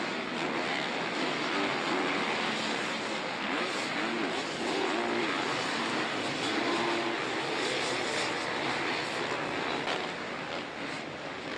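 Several motocross bike engines revving, their pitch rising and falling over a dense, continuous engine noise.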